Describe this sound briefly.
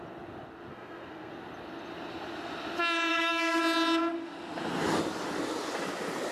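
Electric commuter train approaching and passing close by.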